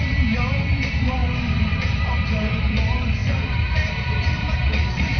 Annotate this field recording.
Taiwanese opera and Taiwan Folk temple activities, Sony PCM D50 + Soundman OKM II